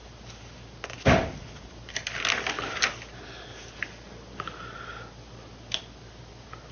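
Handling noises close to the microphone: a thump about a second in, then a short cluster of clicks and rustles, and a single click near six seconds.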